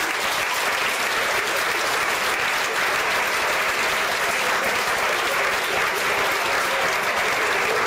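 Theatre audience applauding steadily, the clapping fading out near the end.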